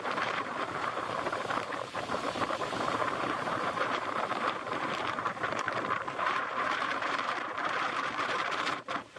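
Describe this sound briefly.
Wind blowing across the microphone.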